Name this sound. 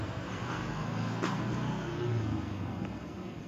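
engine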